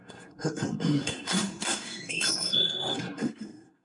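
A few sharp clacks and knocks, like a door and its latch being passed through, with a short high-pitched squeak or tone in the middle and indistinct voices under it.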